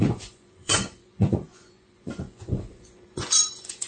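Grey metal tube legs and plastic panels of a compost tumbler kit knocking and clinking against each other as the parts are handled: about seven separate knocks, one about three and a half seconds in ringing briefly like metal.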